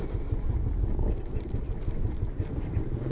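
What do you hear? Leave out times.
Royal Enfield Classic 350's single-cylinder engine running while the motorcycle is ridden, with wind buffeting the onboard camera microphone.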